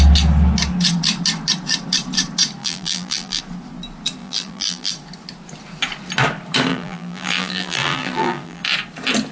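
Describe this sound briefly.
Scraping and scrubbing on the metal contact points of a CB antenna base to clean them.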